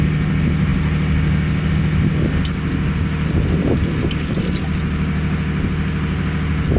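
Steady low engine drone that holds an even pitch, with a constant hiss over it.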